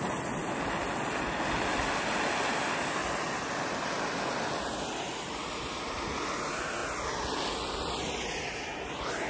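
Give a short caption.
Gas torch flame burning on steel channel, a steady rushing hiss.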